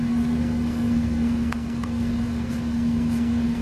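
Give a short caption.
A motor running with a steady hum at one pitch, with a few sharp thuds of a football over it.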